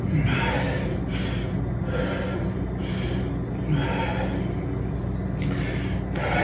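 A man breathing hard from exertion, heavy breaths in and out about once a second, over a faint steady low hum.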